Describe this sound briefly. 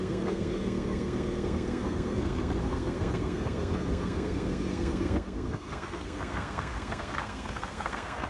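Motorcycle engine running at a steady speed under low wind rumble on the microphone while riding.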